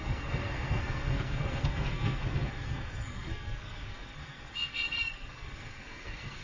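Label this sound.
vehicle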